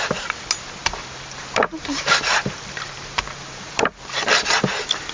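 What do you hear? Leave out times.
A steel cleaver chopping pieces of water snake on a wooden cutting board. Irregular knocks and taps, with three heavy chops standing out.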